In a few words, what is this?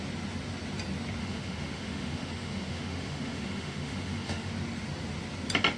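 utensil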